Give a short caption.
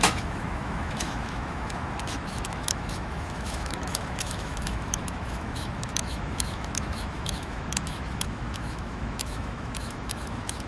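Cooking gear and utensils being handled.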